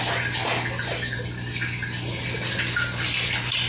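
A dog sniffing and snuffling faintly at a hardwood floor over a steady low room hum, with a few light ticks and a slightly sharper one near the end.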